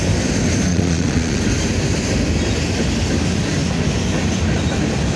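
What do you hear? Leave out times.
Covered hopper cars of a slow freight train rolling past, a steady rumble of steel wheels on the rails.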